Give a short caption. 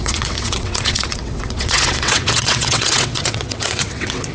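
Clear plastic parts bags crinkling and crackling as they are handled.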